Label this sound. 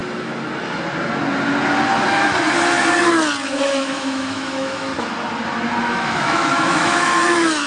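race car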